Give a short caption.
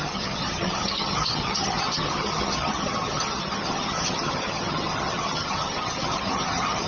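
Beaten egg frying in hot oil in a wok: a steady sizzle with scattered small pops and crackles.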